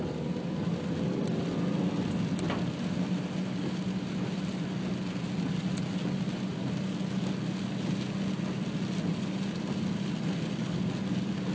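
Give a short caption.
Car heard from inside the cabin, driving on wet pavement in the rain: a steady engine hum under a hiss of tyres and rain.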